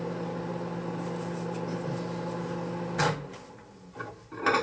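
Microwave oven running with a steady hum while it heats soft-plastic plastisol. About three seconds in the hum cuts off with a sharp click, and a few light knocks and clinks follow.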